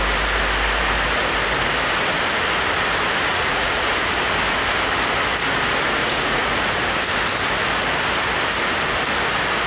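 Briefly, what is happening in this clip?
Steady hissing background noise, even in level throughout.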